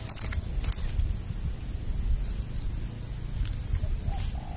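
Pondside outdoor ambience: a steady, high-pitched insect drone over a low rumble of wind on the microphone, with a few sharp clicks in the first second.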